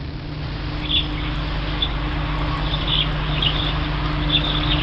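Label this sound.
bird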